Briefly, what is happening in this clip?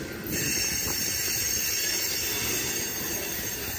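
Freight cars (tank cars and covered hoppers) rolling past close by: a steady rumble of steel wheels on rail with clattering over the rail joints.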